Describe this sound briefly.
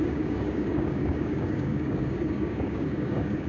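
Passenger train coach running at speed, heard from an open door: a continuous rumble and rush of wheels on the track and passing air, with a steady low hum.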